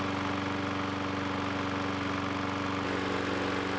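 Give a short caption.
Small single-cylinder lawn mower engine running on brake parts cleaner vapors, with no gasoline.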